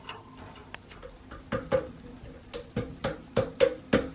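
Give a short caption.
Pet crows and a magpie tapping and pecking with their beaks and shuffling their feet on wire and wooden perches: scattered sharp clicks and taps.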